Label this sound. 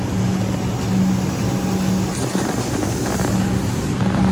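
vehicle engine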